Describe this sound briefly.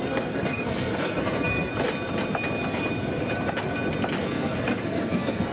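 Narrow-gauge freight cars rolling slowly past on jointed track, a steady rumble broken by frequent clicks and clanks from the wheels and couplers.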